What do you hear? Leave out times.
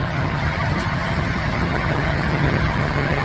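Large mobile crane's diesel engine running steadily, a low continuous rumble with gusts of wind noise on the microphone.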